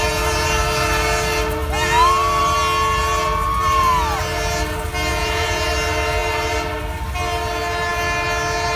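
Locomotive air horn sounding a long sustained chord over the low rumble of the train's cars rolling past. A higher note slides up about two seconds in, holds for a couple of seconds and slides back down, and another begins near the end.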